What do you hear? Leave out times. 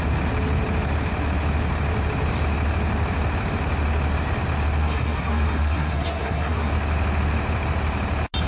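Mercedes-Benz intercity bus's diesel engine idling steadily with a deep, even rumble.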